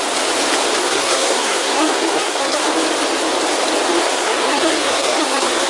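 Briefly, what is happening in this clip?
Foliage in a wood rustling steadily, an even hiss of leaves with a few small crackles scattered through it.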